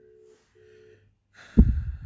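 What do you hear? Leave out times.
Telephone ringback tone.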